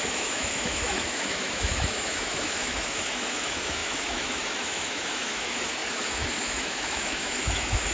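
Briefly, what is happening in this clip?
Mountain stream water running and splashing down bare rock slabs into a pool, a steady rush.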